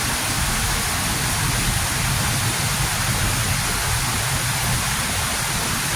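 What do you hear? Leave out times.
Heavy rain falling steadily.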